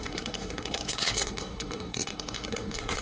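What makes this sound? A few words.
wrapper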